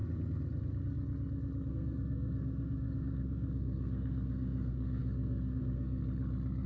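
Ford Mustang 5.0 Coyote V8 with an X-pipe and resonator and muffler delete, straight-piped, idling loud and steady just after a cold start.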